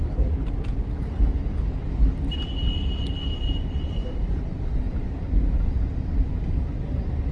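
Indian Railways passenger coaches rolling past on a neighbouring track, a steady rumble of wheels on rail with a few light clicks. A brief high-pitched wheel squeal rings out about two and a half seconds in, lasting under two seconds.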